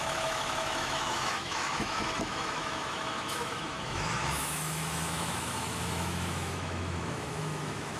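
School bus driving past at close range with loud engine and road noise. A low engine hum comes in a little after halfway, and a high hiss sounds for about two seconds.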